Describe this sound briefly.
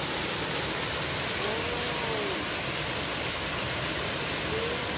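Small waterfall pouring over rocks into a pool, a steady, even rush of falling and churning water.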